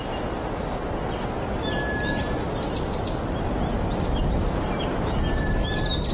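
Birds chirping now and then over a quiet, steady low rumble of outdoor ambience, with two short steady whistled notes. The chirps thicken into a brief burst near the end.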